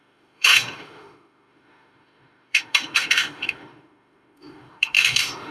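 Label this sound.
Nerf blaster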